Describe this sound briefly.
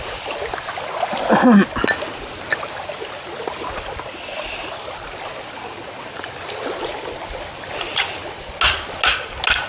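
A wooden baton knocking on the spine of a Fallkniven F1 survival knife, driving the blade down into a small stick standing on a wooden stump to split it for kindling.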